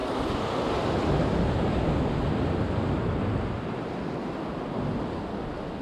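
Ocean surf washing over and around jetty rocks, with wind on the microphone; the wash swells about a second in and eases a little later.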